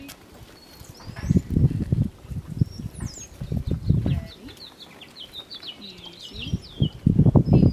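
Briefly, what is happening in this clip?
Small birds chirping repeatedly.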